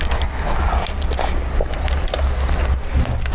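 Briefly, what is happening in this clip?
Close-miked tearing and biting of a soft filled bun: many small crackly clicks as the crumb is pulled apart.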